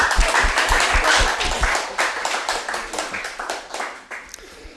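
A small group clapping, a steady patter of many hand claps that dies away near the end.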